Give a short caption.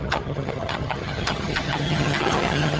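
Short, sharp metal clicks at irregular intervals as a spanner works the bolts that hold a plastic planter mold together.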